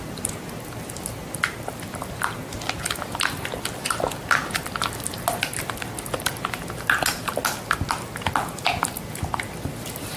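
Silicone spatula stirring thick cheesecake batter and sour cream in a glass bowl: irregular clicks and taps, starting about a second in and coming thickest near the end.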